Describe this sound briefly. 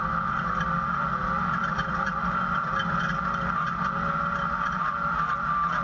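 Off-road race car's engine running steadily at speed, heard from inside the cockpit, with constant rattling and clatter as it drives over rough dirt.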